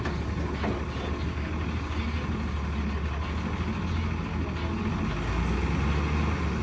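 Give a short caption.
Heavy diesel truck engine running steadily as the water truck creeps up to the trailer to be loaded.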